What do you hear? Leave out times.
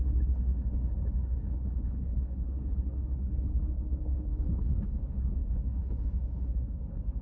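A car being driven on an open road, heard from inside the cabin: a steady low rumble of tyres and engine that dips slightly now and then.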